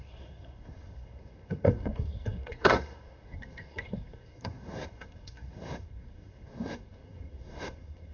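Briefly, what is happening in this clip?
Knocks and rustles of things being shifted about in a vehicle's cargo area.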